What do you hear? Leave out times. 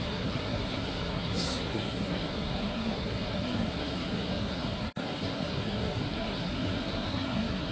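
Steady low hum and hiss of a car cabin.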